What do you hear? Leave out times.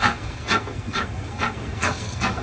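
Small narrow-gauge steam tank locomotive pulling away with its train.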